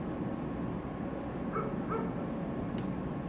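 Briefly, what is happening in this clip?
A dog giving short barks.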